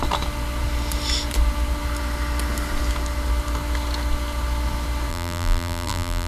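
Scattered faint clicks and a short rustle about one and a half seconds in, from hands handling mail packaging, over a steady low electrical hum.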